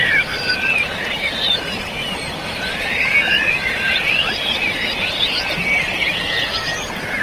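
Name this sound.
animal calls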